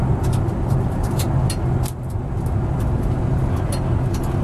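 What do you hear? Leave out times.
Nissan R33 GT-R's twin-turbo straight-six running hard under load, heard from inside the cabin.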